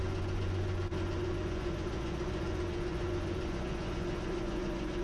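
Lincoln MKX's V6 engine idling steadily, running on a newly fitted battery.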